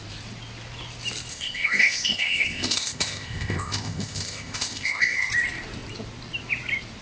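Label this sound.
chirping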